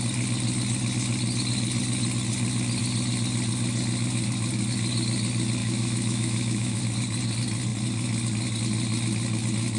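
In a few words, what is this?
V8 engine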